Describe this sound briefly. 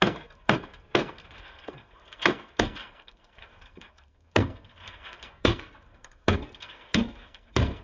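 Sharp hand-tool strikes fastening housewrap to a cabin wall: about a dozen single cracks, irregularly spaced and often in quick pairs.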